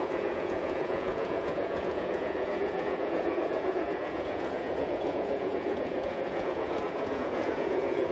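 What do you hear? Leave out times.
G-scale model trains running on the track: a steady rolling rumble and clatter.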